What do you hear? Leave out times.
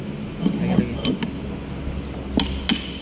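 Metal tool tapping on the body of a bulldozer transmission control valve to loosen the reducing valve's cover, with sharp ringing metallic taps. They come in three groups.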